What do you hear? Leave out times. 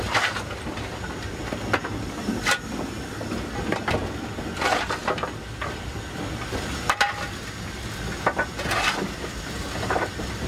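Footplate of the steam locomotive LSWR T9 4-4-0 30120 on the move: a steady low rumble.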